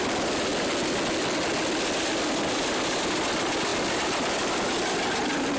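Steady rush of wind and tyre noise from a Pontiac Sunfire driving on a wet road, with the microphone held out of the window so that the passing air buffets it.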